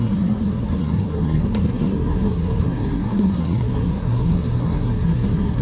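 Small boat's engine idling steadily, a low even hum.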